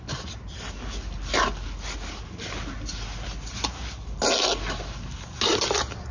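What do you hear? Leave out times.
Wooden spoon stirring grated fruit and sugar in a large metal pan: irregular scraping with knocks of the spoon against the pan.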